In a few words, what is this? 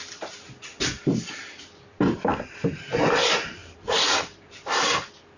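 hand plane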